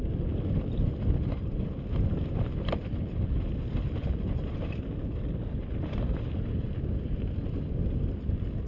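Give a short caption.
Mountain bike descending a rough dirt singletrack, heard from a helmet-mounted GoPro: a steady low rumble of tyres on dirt mixed with wind on the microphone, with scattered sharp clicks and knocks from the bike and trail.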